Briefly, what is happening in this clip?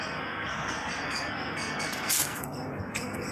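Outdoor ambience: a steady hiss.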